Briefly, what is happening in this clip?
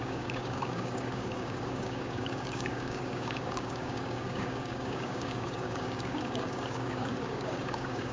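Steady running and trickling water from an aquarium's water flow, with a low steady hum and many small scattered pops and clicks.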